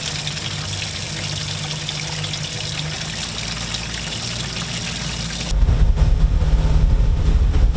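Water pouring and splashing into a boat's live bait well full of baitfish, a steady hiss over a low engine hum. About six seconds in it changes abruptly to the boat running, with wind buffeting the microphone.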